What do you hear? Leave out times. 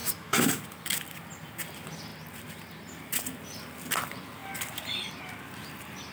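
Lead tree (leucaena) branches and twigs snapping.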